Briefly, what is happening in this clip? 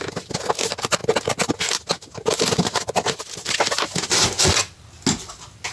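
Scissors snipping and sawing through packing tape on a cardboard box, with rustling of the cardboard.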